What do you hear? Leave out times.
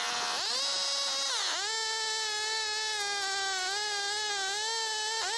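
1970s McCulloch Pro Mac 10-10 54 cc two-stroke chainsaw running at full throttle while ripping lengthwise through a big log, sped up so the engine sounds high-pitched.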